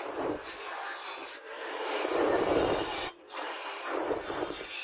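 Angle grinder with an abrasive disc grinding a steel knife blank made from truck leaf spring: a rough grinding noise that swells and eases with each pass of the disc, breaking off for a moment about three seconds in.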